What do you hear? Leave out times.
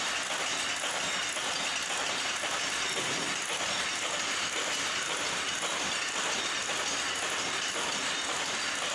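Barbed wire making machine running, a steady, loud metallic clatter.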